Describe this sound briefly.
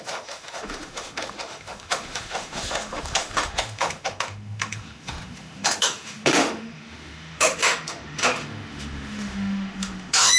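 Irregular metal clicks, clinks and knocks of hand tools and parts being handled at a bicycle's rear wheel hub, with two longer scraping rasps.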